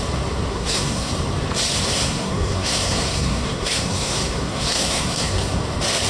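Footsteps crunching through dry fallen leaves on stony ground, one slow step about every second.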